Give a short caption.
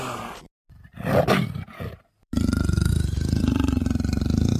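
Leopard calling: several separate rough roaring calls, cut apart by abrupt breaks.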